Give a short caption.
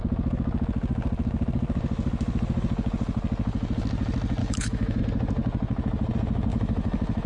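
Motorcycle engine running at low trail speed, its pitch and level stepping up and down as the throttle opens and closes.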